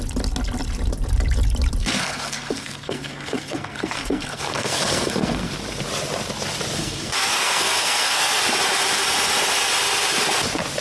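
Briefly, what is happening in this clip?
Cement mortar being mixed in a plastic bucket.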